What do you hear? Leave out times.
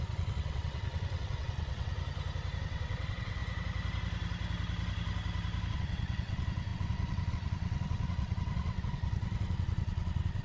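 Honda CRF1000L Africa Twin's 998 cc 270-degree parallel-twin engine idling steadily.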